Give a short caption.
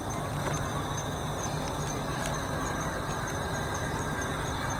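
Crickets chirring in a steady chorus, a fast even pulse held throughout, with a scatter of small sharp clicks from cats eating out of plastic trays.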